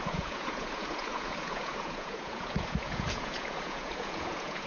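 Small brook running over its stones: a steady rushing and babbling of water, with two soft knocks close together about three seconds in.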